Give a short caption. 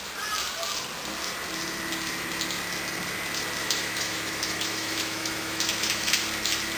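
Rain pattering on wet pavement.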